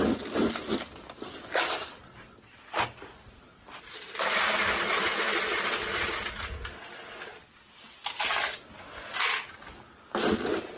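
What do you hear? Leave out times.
Livestock feed pellets being scooped out of a galvanized metal tub and poured into buckets: a series of separate rattling pours, scrapes and knocks.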